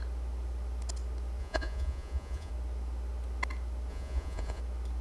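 Computer mouse clicks, a few isolated sharp ones spread over several seconds, over a steady low hum.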